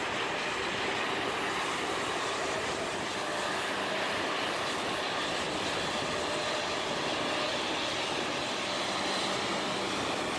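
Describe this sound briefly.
Embraer E190's twin GE CF34-10E turbofan engines running at taxi power as the jet rolls close by: a steady loud jet whine and rush.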